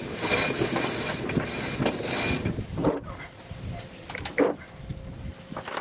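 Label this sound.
sailboat winch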